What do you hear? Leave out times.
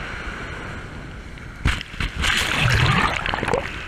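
Shorebreak waves washing up the sand, a steady wash that swells and fades.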